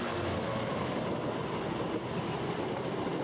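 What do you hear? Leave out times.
Freightliner Class 66 diesel locomotive passing at speed.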